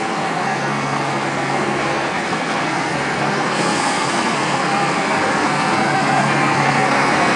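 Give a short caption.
Alexander Dennis Enviro 500 MMC double-decker bus moving slowly past at close range.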